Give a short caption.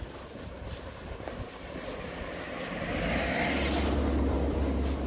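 A motor vehicle passing close by.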